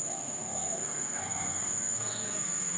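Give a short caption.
Steady high-pitched buzzing of insects, with faint bird sounds.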